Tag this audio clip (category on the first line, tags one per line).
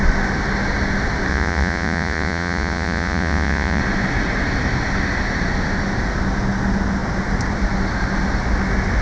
Soundscapes > Nature
raspberry-pi
phenological-recording
weather-data
soundscape
modified-soundscape
field-recording
artistic-intervention
natural-soundscape
sound-installation
Dendrophone
data-to-sound
alice-holt-forest
nature